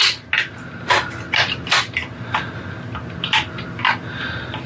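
Sharp plastic clicks and taps at irregular intervals as fingers work a cable connector loose inside an opened original Xbox, about seven or eight in a few seconds.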